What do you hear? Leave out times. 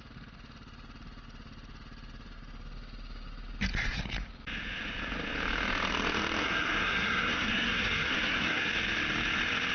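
Dirt bike running at low speed over rough ground, with occasional knocks.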